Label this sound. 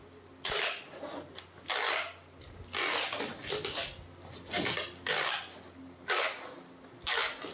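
packing tape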